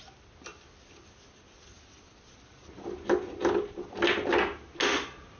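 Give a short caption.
Scattered clicks and knocks of hands setting up work at a metal lathe.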